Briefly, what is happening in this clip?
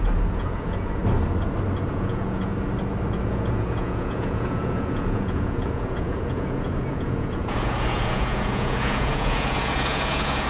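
Steady road and engine noise heard from inside a moving vehicle, changing abruptly at two cuts.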